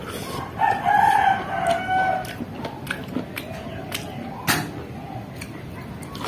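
A rooster crowing once: one call of nearly two seconds, starting about half a second in and dropping in pitch at the end. Scattered sharp wet clicks and smacks come from someone eating with their fingers, the loudest a little before four and a half seconds in.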